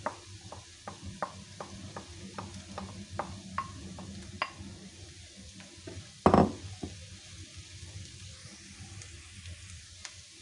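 Grated carrot and onion sizzling in oil in a frying pan while being stirred with a wooden spatula. A run of quick taps comes through the first half, and one loud knock about six and a half seconds in.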